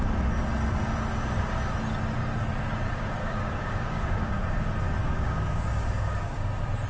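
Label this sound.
truck engine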